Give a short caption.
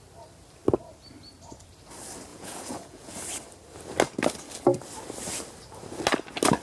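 Axe splitting firewood rounds on a chopping block.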